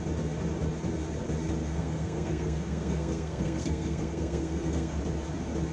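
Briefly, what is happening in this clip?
Steady engine drone and road noise heard from inside a truck cab cruising at freeway speed, with a low, even hum.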